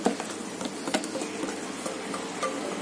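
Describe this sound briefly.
Silicone spatula scraping and tapping stiff whipped egg-white cloud bread batter out of a glass bowl onto a baking tray: faint, scattered soft clicks and taps.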